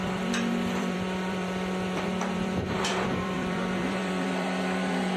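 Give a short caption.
Electric wood lathe's motor humming steadily, with a few knocks as a square wooden blank is fitted between the centres.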